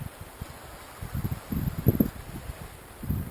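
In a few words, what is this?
wind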